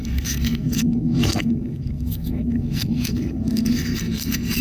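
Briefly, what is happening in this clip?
Foam-board 3D puzzle pieces being handled and pressed together.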